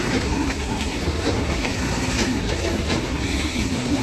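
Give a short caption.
A freight train's loaded, tarpaulin-covered open wagons rolling past close by, with a steady rumble of steel wheels on the rails.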